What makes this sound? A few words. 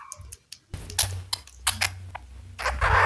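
flying squirrel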